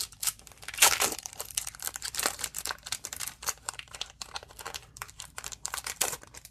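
Foil wrapper of a Pokémon trading-card booster pack being torn open and crinkled by hand: a dense run of sharp crackles and rips, loudest about a second in.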